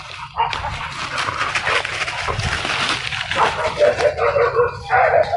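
A pack of hunting dogs yelping and barking excitedly during a chase. A dense burst of noise fills the first half, then quick, high, repeated yelps follow in the second half.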